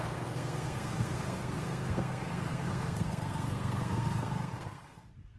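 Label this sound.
motorcycle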